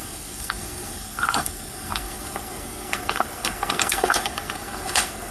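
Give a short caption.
Crinkling of a plastic bag and clicking of mussel shells as mussels are tipped out of the bag into a simmering stew.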